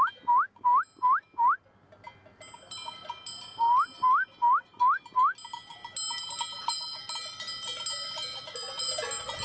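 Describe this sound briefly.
Bells clinking and ringing.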